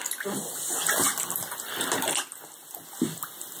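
Bath water splashing and sloshing in a tub as an otter swims and grabs at a hand, in a run of short splashes that go quieter about three seconds in.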